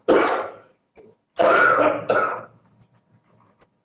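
A person coughing: one sudden sharp cough, then about a second later a longer double cough or throat-clear.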